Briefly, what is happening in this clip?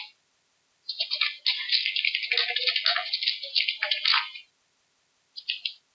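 Typing on a computer keyboard: a couple of single keystrokes.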